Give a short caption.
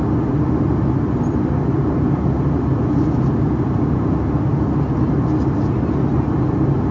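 Steady, loud drone of a Boeing 757-300's jet engine and rushing air, heard inside the cabin from a seat beside the engine in flight, with a low hum running under the roar.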